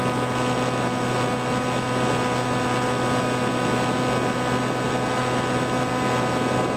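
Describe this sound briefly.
An FPV flying wing's motor and propeller, heard from the onboard camera, give a steady, even-pitched drone in cruise.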